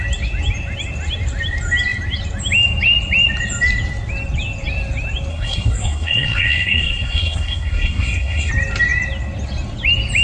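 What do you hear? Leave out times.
A chorus of small animals calling outdoors.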